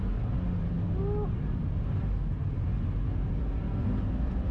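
Infinity G35 race car's V6 engine running hard under racing load, heard from inside the cabin as a steady dense drone. The pitch rises and drops briefly about a second in as the revs change.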